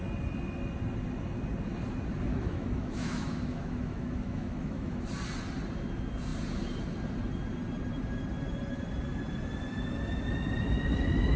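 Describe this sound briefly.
Metro train at a station, pulling away: its traction motors whine, rising in pitch as it picks up speed.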